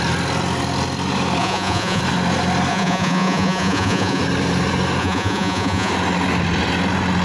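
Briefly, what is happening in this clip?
Sonalika tractor's diesel engine running steadily under load as it churns through deep, flooded paddy mud, its pitch rising and falling a little as it works.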